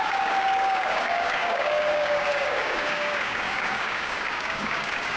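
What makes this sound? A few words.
audience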